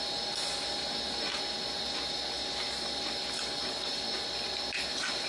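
A metal spoon clicking softly against a bowl while eating, a few scattered taps with the sharpest about four and a half seconds in, over a faint steady hum of room tone.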